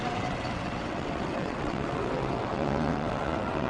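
A single-decker bus passing close by, its engine and tyre noise steady over the sound of road traffic.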